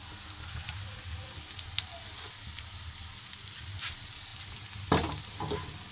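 Sliced onions sizzling in hot oil in a wok as they are half-fried, with a steady hiss. A wooden spatula stirs and clicks against the pan now and then, most loudly about five seconds in.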